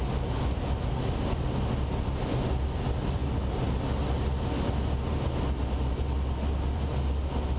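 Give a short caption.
Steady rush of air inside the cockpit of a Schweizer 2-33A training glider under tow, a loud, even wind noise with a deep rumble underneath.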